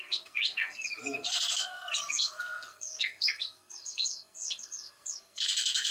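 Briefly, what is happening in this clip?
Mixed songbirds of several species chirping and singing over one another without pause.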